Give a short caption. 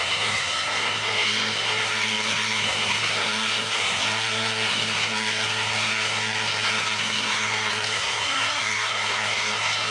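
Festool Rotex sander running steadily, its spinning pad sanding old paint off a wooden post.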